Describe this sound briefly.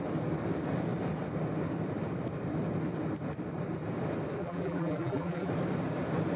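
Steady rushing wind and road noise of a vehicle driving through a blizzard.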